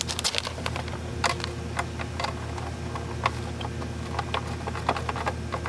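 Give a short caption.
10 mm ratcheting wrench clicking in short, irregular runs as the last nut holding a truck's exterior door handle is worked loose from inside the door, over a steady low hum.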